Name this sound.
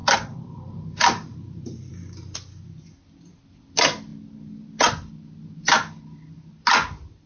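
slime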